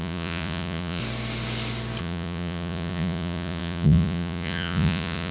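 Steady electrical mains hum in the sound system, with three short low thumps about four and five seconds in, the first the loudest.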